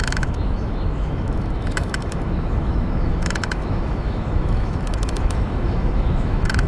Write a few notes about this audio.
a snapped branch jammed between two trees, creaking as the trees swing in strong wind. Morasko Meteorite Nature Reserve project